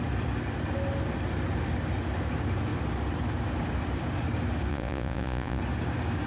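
Diesel railcars idling at a station platform, a steady low engine rumble.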